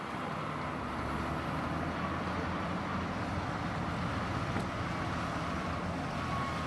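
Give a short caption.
Komatsu crawler bulldozer's diesel engine working steadily as the dozer pushes soil.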